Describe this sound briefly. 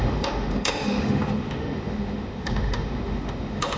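Screwdriver clicking and scraping against small screws in a sheet-metal printer housing.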